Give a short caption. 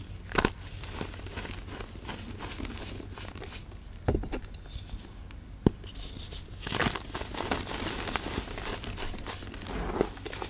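Hands crushing blocks of re-formed gray gym chalk, mixed with charcoal, into loose powder: dry crunching and crumbling throughout, with sharp cracks here and there as chunks snap apart.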